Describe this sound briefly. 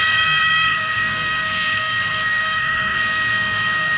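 Small toy DC motor running with a steady high-pitched whine as it drives a string belt and flywheel on a miniature juicer model.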